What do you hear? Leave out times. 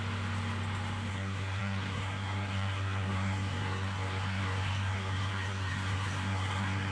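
Komatsu D58E bulldozer's diesel engine running steadily with a strong low hum, slowly getting louder.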